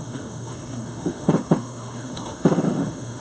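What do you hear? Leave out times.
Scattered clicks and crackles.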